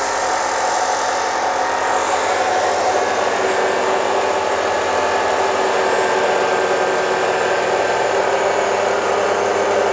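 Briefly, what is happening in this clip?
DeWalt D28730 14-inch abrasive chop saw with its motor running under load as the cut-off disc grinds steadily through a 6 mm-thick WF 150 steel wide-flange beam.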